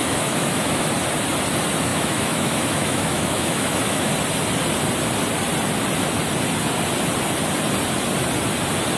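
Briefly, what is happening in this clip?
Benne Hole Falls in heavy flow, heard close up: a loud, steady rush of falling white water that never lets up.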